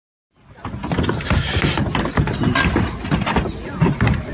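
Footsteps of someone walking, heard as an irregular series of knocks about every half second with rustling over the microphone, starting just under half a second in after dead silence.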